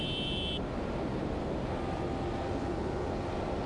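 Yamaha R15 V4's 155 cc single-cylinder engine running at highway speed, mixed with wind rushing over the microphone. A short high beep sounds in the first second.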